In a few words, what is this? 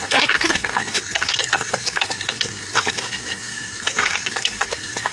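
stirring pan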